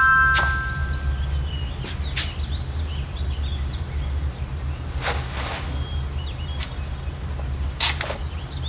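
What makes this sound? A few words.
chime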